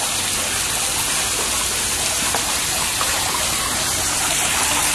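Steady splash and trickle of water falling into a garden fish pond from its waterfall feature, growing a little louder near the end.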